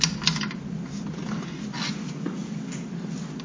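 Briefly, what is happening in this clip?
Hand ratchet clicking as subframe bolts are run in loosely, in short runs of quick clicks.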